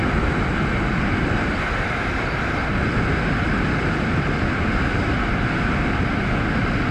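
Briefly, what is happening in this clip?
2002 Kawasaki Ultra 130 DI jet ski's two-stroke engine and jet pump running steadily under way, mixed with wind and water rushing past.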